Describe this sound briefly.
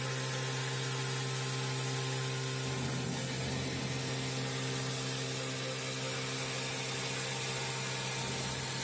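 CNC machine's water-cooled spindle running steadily as its cutter grinds a groove into a slab under coolant spray: a constant hum with several steady tones.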